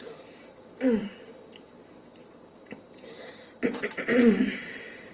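A woman chewing a bite of Scotch egg close to the microphone. She gives a short throat sound about a second in, then a louder throat-clearing near four seconds in.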